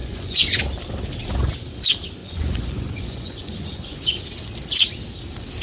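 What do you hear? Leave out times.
A flock of Eurasian tree sparrows chirping continually as they feed, in many short high chirps.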